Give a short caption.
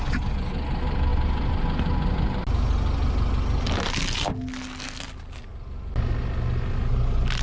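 A car tyre rolls over a cardboard box and crumples it with crackling and creasing, over the car's low steady rumble.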